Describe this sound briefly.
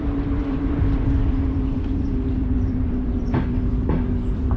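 Car on the move: a steady drone of road and engine noise with a constant hum.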